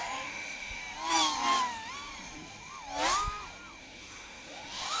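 Racing quadcopters flying past one after another, each pass a loud whine of motors and propellers that swoops up and down in pitch. There are about five passes, two of them close together a little over a second in.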